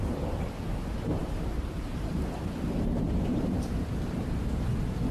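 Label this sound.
thunderstorm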